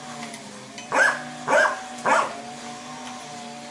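A dog barking three times in quick succession, about half a second apart, over a steady hum.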